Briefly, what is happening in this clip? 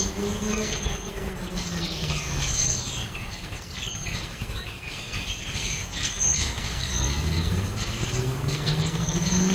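Many small birds chirping and calling over a steady low rumble of road traffic.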